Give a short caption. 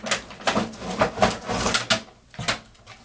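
Cardboard box and its plastic packaging being handled and pulled apart.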